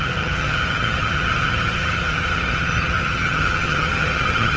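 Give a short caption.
Honda Bros 150 motorcycle's single-cylinder engine running steadily at cruising speed, with steady wind and road noise over the camera microphone.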